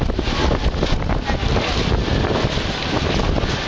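Wind buffeting the microphone in an uneven, low rumble, over the general noise of a busy street crowd.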